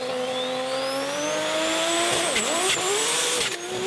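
Big-turbo six-cylinder drag vehicle launching on sand at full throttle. The engine revs climb with a rising high whistle, then dip sharply twice in the second half, with brief sharp bursts of noise at the dips.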